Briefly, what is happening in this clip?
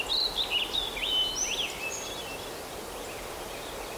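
Small birds chirping in scattered runs of short high calls over a faint, steady background hiss.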